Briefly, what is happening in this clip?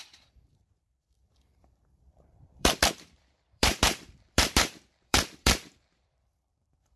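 B&T APC9 9mm short-barrelled rifle firing a stage: sharp shots in quick pairs and short strings.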